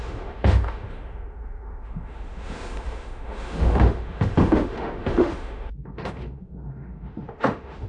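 Interior door and its lever handle being worked: a sharp knock about half a second in, then a cluster of clicks and knocks around the middle and another near the end.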